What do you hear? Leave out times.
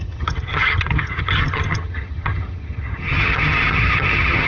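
A snowboard riding over snow, heard from a camera moving with the rider. Wind buffeting and uneven knocks come first.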